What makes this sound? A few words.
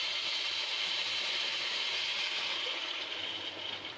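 sizzling pan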